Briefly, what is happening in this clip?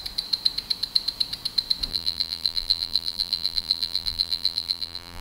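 Cartier Roadster's ETA 2892-A2 automatic movement ticking on a timegrapher.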